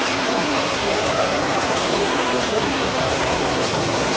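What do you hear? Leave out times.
Freight cars of a mixed manifest train rolling steadily past: covered hoppers, boxcars and tank cars, with the steady noise of their wheels on the rails.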